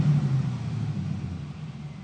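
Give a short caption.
LS1 5.7-litre V8 in a BMW E36, heard from inside the cabin.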